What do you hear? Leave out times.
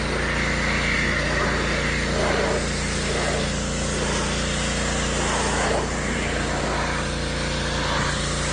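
Pressure washer running steadily, with the hiss of its high-pressure spray striking the car's side panels and lower body.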